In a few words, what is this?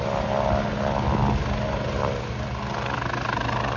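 helicopter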